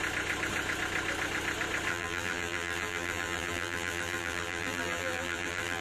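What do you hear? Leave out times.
Band sawmill machinery running steadily, a constant drone with a fast, even beat.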